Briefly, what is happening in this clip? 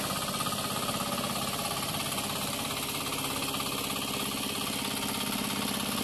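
Engine of a walk-behind 'turtle tiller' hand tractor running steadily under load as it pulls its cage wheels and tiller through a flooded, muddy rice paddy.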